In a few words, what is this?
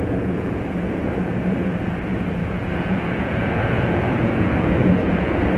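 machine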